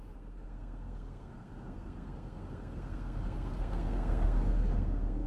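A vehicle passing on the street, swelling to its loudest about four and a half seconds in and then fading, over a steady low rumble of wind on the microphone.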